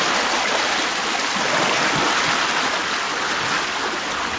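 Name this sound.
ocean waves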